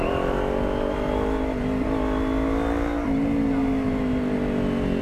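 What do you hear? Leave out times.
Kawasaki Ninja 400's parallel-twin engine running while the motorcycle is ridden. The revs rise and fall again and again, with sudden drops in pitch where gears change.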